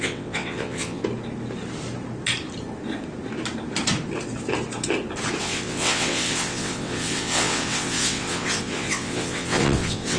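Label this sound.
chewing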